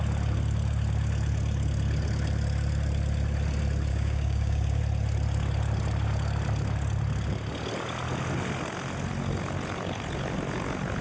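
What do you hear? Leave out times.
Cessna 172's piston engine and propeller running at low taxiing power close by, a steady low drone.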